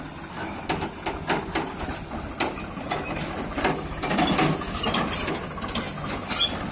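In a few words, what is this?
tractor trolley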